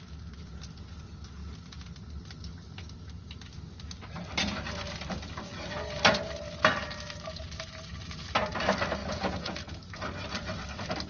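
Asparagus spears laid into a hot oiled pan on a propane camp stove, sizzling, with metal tongs clinking against the pan. The sizzle and clatter start about four seconds in over a low steady rush from the burners. The two loudest clinks come close together near the middle.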